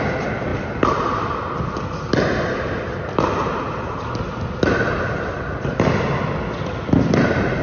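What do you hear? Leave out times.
A long pickleball rally.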